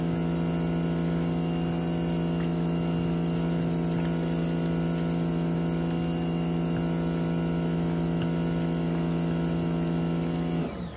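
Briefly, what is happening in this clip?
Sun Joe SPX3000 electric pressure washer's motor and pump running steadily with a strong hum, driving a sewer jetter hose to blast a clog out of a kitchen drain line.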